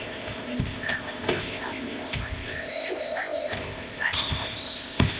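A volleyball being struck and bouncing on a hardwood gym floor, sharp knocks echoing in a large hall, the loudest near the end. Short high squeaks that fit sneakers on the court, and players' voices, sit over a steady low hum.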